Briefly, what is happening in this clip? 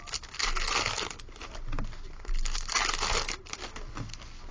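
Plastic cello wrappers of basketball trading-card packs crinkling and tearing in the hands as the packs are opened, in irregular bursts.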